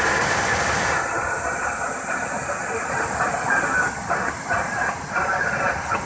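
Steady, loud rushing noise on a Boeing 777 flight deck in flight: the airflow and air-conditioning hiss of the cockpit, with a low rumble underneath.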